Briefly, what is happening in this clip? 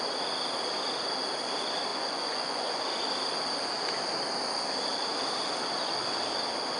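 Steady, high-pitched drone of insects.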